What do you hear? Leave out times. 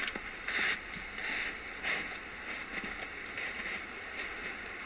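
Trail-camera audio played back through computer speakers.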